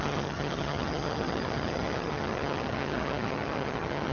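A steady, even rushing noise with no breaks or rhythm.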